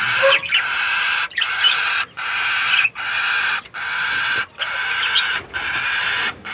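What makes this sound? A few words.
cockatiel chick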